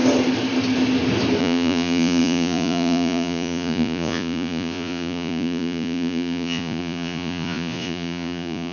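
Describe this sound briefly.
Running noise of a sleeper train heard from inside a coach: a steady rumble with a low hum.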